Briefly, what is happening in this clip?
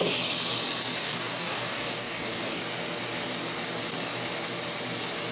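Barbecue-sauced chicken breasts sizzling steadily on the hot grill plate of a Ninja Woodfire grill, a continuous hiss with a low steady hum underneath.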